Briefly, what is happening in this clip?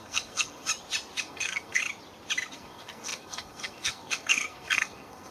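Black woodpecker nestlings begging from inside the nest hole.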